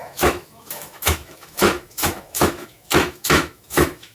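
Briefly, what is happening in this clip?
Small kitchen knife cutting green chili peppers.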